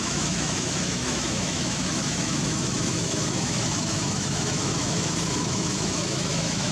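A steady low rumble with an even hiss over it, unchanging throughout, and no clear animal calls.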